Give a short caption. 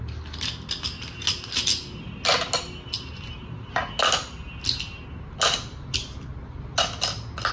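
Irregular sharp clicks and taps of small plastic toy pieces being handled, some in quick pairs, over a faint low hum.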